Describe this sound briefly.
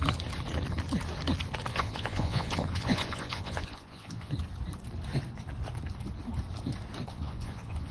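Staffordshire bull terriers licking raw food out of rubber lick mats: quick, irregular wet tongue smacks and laps.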